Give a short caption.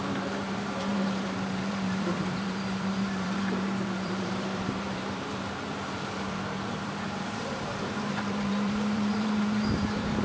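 A motor running steadily with a constant low hum.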